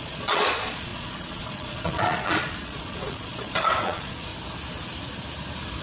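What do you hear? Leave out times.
Dishes and plates clattering and wall-cabinet doors knocking during kitchen tidying, in scattered clusters of short knocks and clinks over a steady hiss.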